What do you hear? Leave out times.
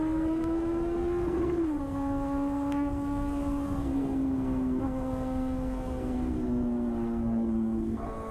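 Motorcycle engine under way, its pitch rising and falling with throttle and gear changes.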